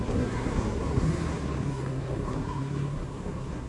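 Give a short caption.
Motorcycle engine running while riding over sand and dirt.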